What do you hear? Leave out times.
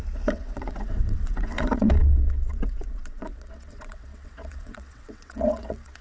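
Water sounds of a spearfishing dive.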